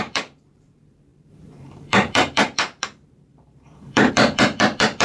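Wooden mallet striking a carving chisel as it chops into a wooden block: quick runs of sharp knocks, about five a second. There are three runs, the last and longest near the end.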